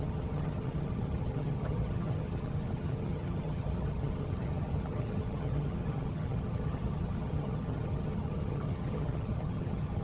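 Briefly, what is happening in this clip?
Heavy truck driving at a steady speed: a constant low engine drone and road rumble, with a faint steady whine over it.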